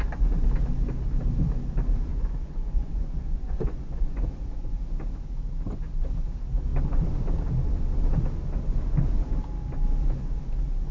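Hyundai Terracan's 3.5 V6 running at low speed with tyres rolling over a snowy, rutted track, heard inside the cabin as a steady low rumble. Frequent short knocks and rattles come through as the vehicle rides over the bumpy ground.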